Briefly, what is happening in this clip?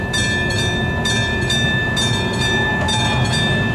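Class 744 diesel locomotive hauling a freight train, approaching from a distance.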